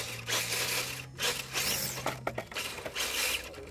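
RC rock crawler's electric motor and gears whining steadily as it climbs, while its tyres and chassis scrape and scrabble on rock, with a few sharp clicks. The whine stops about two and a half seconds in, and the scraping carries on.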